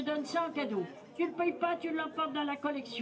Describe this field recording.
St-Omer, Ambiance du marché, La vendeuse de parfums (et ses nombreux cadeaux...)